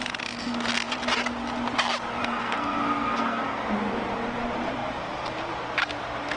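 Latex modelling balloon squeaking and creaking as it is twisted into a balloon dog, with squeals that waver in pitch and a few sharp rubbery clicks.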